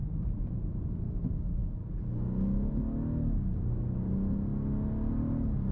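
BMW F30 328i's 2.0-litre turbocharged four-cylinder engine running. Its note rises about two seconds in, falls back a second later, then holds steady.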